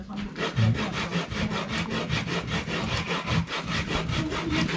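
Rhythmic scraping, about five strokes a second, of food being ground or grated by hand in a bowl.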